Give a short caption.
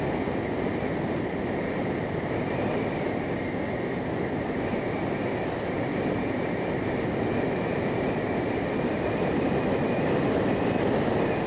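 Motorcycle under way on the road: steady wind rush and road noise with the engine running beneath it, and a faint steady high whine.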